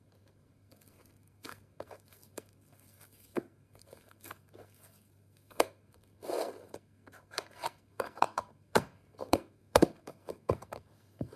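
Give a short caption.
Slime being squeezed, pressed and pulled apart by hand: irregular sticky pops, clicks and short tearing sounds, some louder snaps among them, with a faint low hum underneath.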